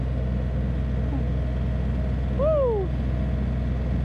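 Tractor engine running steadily. About two and a half seconds in, a short loud cry cuts across it, rising then falling in pitch.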